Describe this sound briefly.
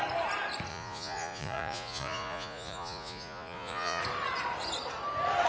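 Arena sound of a basketball game in play: a ball being dribbled on a hardwood court, with repeated short bounces, over indistinct crowd and player voices.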